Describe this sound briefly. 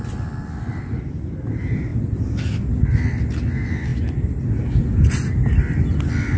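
Birds calling outdoors.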